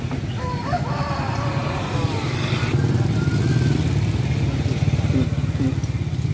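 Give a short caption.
Busy market street ambience: small motorcycle engines running and riding past, with people talking in the background.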